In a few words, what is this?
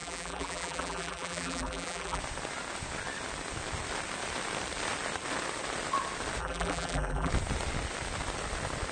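rain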